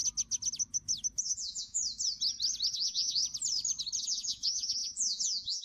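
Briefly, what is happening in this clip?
Purple-throated sunbird (kolibri ninja) singing.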